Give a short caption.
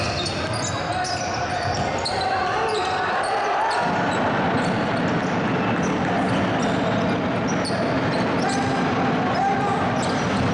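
Live sound of an indoor basketball game: a basketball bouncing on a hardwood court with short sharp strokes scattered throughout, over the shouts and chatter of players and spectators in the gym.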